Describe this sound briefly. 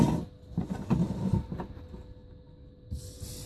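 Handling noises as a bare motorcycle wheel rim is spun by hand on a workbench.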